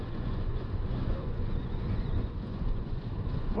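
Steady wind rush on the microphone, with the running noise of a Yamaha cruiser motorcycle underneath, while riding at road speed.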